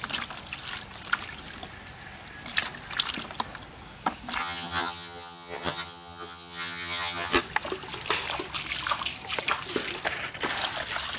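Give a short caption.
Muddy water splashing and sloshing in irregular bursts as it is scooped from a hole with a cut-off plastic bottle and poured into a plastic bucket of live eels.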